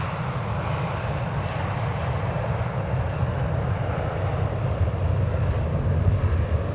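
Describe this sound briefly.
Airbus A330-200 jet engines spooling up.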